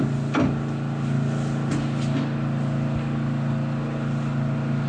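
Vacuum cleaner running with a steady, even hum. Two short, louder sounds come near the start.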